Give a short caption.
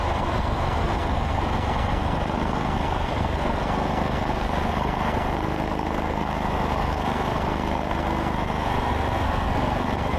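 Motorized bicycle's small engine running steadily under way.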